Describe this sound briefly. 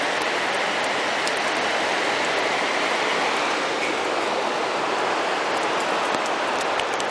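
Heavy tropical monsoon downpour.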